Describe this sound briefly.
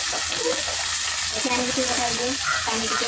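Turmeric-coated fish pieces sizzling steadily as they fry in hot oil in a small wok, stirred with a spatula.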